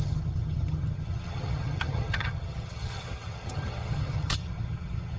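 A low rumble swells and fades twice, with a few sharp plastic clicks about halfway through as the lid of a batter container is handled and opened.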